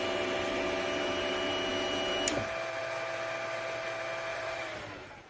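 Ender 3 Pro 3D printer's fans and motors humming steadily. A sharp click comes a little past two seconds in as the bed reaches the micro switch that cuts the mains power. The fans then wind down and fall quiet near the end.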